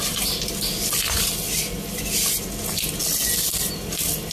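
Chocolate banana cake batter being stirred with a spatula to mix in raisins: faint squishing with a few light, scattered clicks against the bowl.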